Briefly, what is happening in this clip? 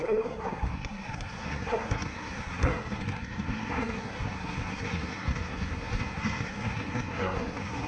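Lionel Standard Gauge model train running along its track right under the camera: a steady rumble of the wheels and motor with rapid clicking from the wheels on the rails.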